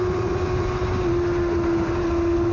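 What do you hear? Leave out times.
1000cc sportbike engine at high revs on a racetrack, heard from an onboard camera.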